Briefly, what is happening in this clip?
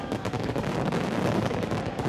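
A dense fireworks barrage.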